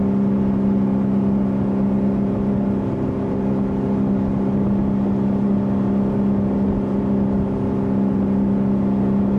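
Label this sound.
boat engine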